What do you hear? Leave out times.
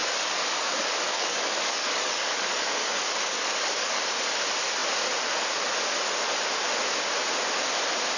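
Waterfall pouring into a rock pool.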